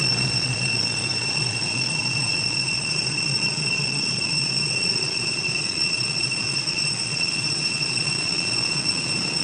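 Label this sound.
insect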